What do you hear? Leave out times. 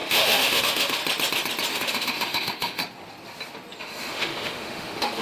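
Hydraulic breaker on a JCB 3DX backhoe loader hammering into concrete.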